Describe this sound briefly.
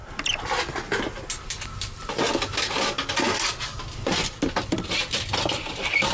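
Irregular knocks, clicks and scraping of flat metal pieces being slid and fitted into a truck camper's outside storage compartment.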